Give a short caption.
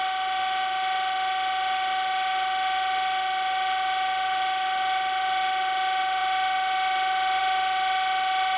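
Surface grinder running with a steady high whine while its wheel grinds the diameter of a steel edge finder turned in a Harig Grind-all spin fixture.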